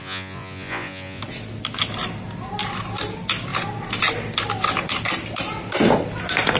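Irregular metallic clicks and scrapes of a screwdriver tip probing the oil strainer slot of a Honda Bros crankcase, picking out debris that is broken pieces of the disintegrated stator.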